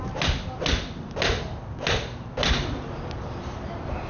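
Ping i15 7-iron striking range balls off a hitting mat: five sharp cracks in quick succession, about half a second apart.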